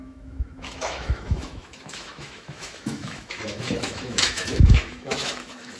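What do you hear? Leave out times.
Footsteps and rustling as people walk over debris with a handheld camera.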